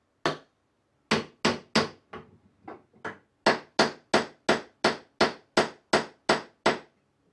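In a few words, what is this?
hammer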